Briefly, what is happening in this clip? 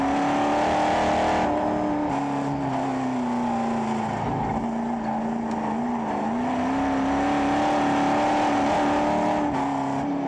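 In-car sound of a dirt-track Sportsman Late Model race car at speed.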